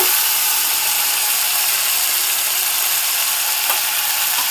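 Water-mixed spice paste sizzling steadily in hot oil in a wok as the masala is fried down, with a couple of faint clicks of the spatula against the pan.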